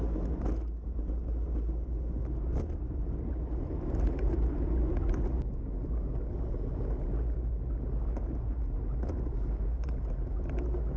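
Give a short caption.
Steady rumble of a road bike in motion, heard from a handlebar-mounted camera.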